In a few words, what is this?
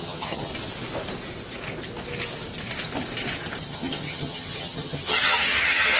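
hail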